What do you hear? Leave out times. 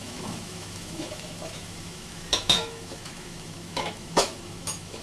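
Ginger-garlic-green-chilli paste sizzling in hot oil in a non-stick frying pan: a steady hiss that slowly dies down.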